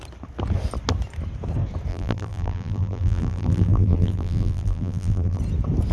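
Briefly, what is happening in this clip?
A pony's hooves clip-clopping at a walk on wet asphalt: irregular sharp clicks over a steady low rumble.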